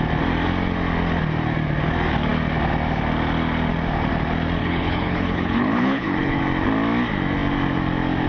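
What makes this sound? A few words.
motorcycle engine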